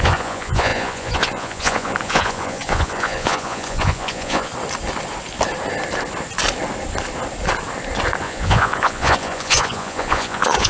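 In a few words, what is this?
footsteps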